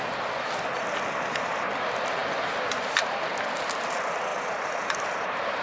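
Steady roar of big-wave surf breaking, with a few sharp clicks, the loudest about three seconds in.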